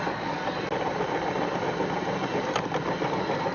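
Electric anchor windlass running steadily on the bow, stopping abruptly near the end.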